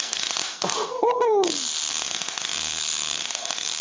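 High-voltage arc from a six-stage half-wave voltage multiplier, jumping about 2.5 inches to a probe: a continuous hissing crackle that starts suddenly. A short falling vocal exclamation cuts in about a second in.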